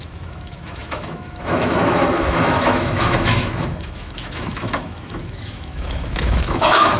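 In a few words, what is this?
budgerigar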